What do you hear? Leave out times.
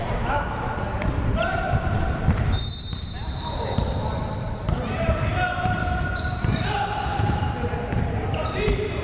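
Indoor basketball game on a hardwood court: the ball bouncing, with short knocks throughout, and players' voices calling out in the gym.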